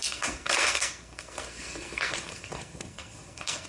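Scratchy rustling and crinkling in short irregular bursts, the loudest about three quarters of a second in.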